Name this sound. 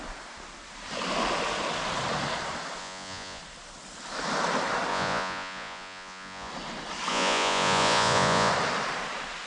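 sea waves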